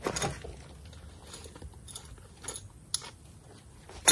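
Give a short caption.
Scattered short crunches and rustles from gear being handled at a wooden picnic table and from footsteps on dry leaf litter.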